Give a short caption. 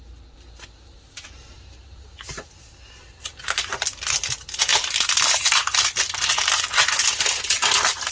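A few light taps.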